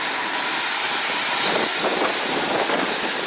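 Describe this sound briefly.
Class 150 diesel multiple unit pulling out alongside the platform: a steady rush of its underfloor diesel engines and wheels.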